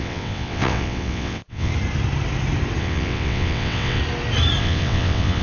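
Street traffic going by: a steady low rumble of engines and tyres, with a single knock about half a second in and a brief dropout about one and a half seconds in.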